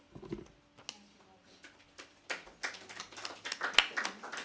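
A small audience clapping, with individual claps heard one by one, sparse at first and growing denser about halfway through.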